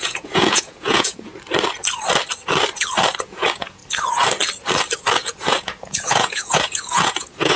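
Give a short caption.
A person biting and chewing chunks of powdery, frost-crusted freezer ice.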